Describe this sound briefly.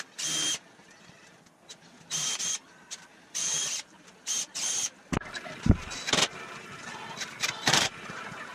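Cordless drill driving screws into wooden boards.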